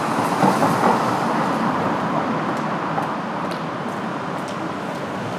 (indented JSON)
{
  "title": "Post Office near Market Street. - Alleyway Pulse",
  "date": "2010-09-16 18:05:00",
  "description": "Recorded on an Alleyway jsut next to a Post Office in Manchester Town Centre.",
  "latitude": "53.48",
  "longitude": "-2.24",
  "altitude": "56",
  "timezone": "Europe/London"
}